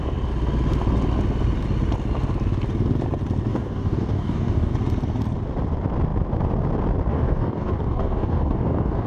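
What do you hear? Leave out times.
Yamaha Ténéré 700's parallel-twin engine heard onboard while riding, its pitch rising and falling as the rider accelerates and changes gear, over a steady rush of noise.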